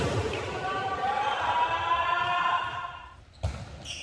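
A sustained voice, with long held pitched tones, fades out over the first three seconds. About three and a half seconds in comes a single sharp thud of a ball being struck on a gym floor.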